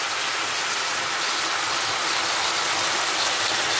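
Marinated chicken frying in a hot pan: a steady, dense sizzle.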